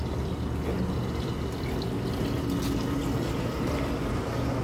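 Steady low rumble and hiss of outdoor street background noise, with a few faint clicks.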